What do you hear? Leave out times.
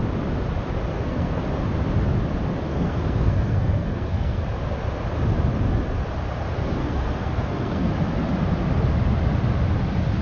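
Waterfall and its travertine cascades, a steady rush of falling water, with wind buffeting the microphone in uneven gusts.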